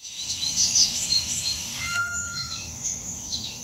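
Birds chirping in short high calls, thickest in the first second and a half, with a brief held whistle about two seconds in, over a steady thin high whine and a low outdoor rumble.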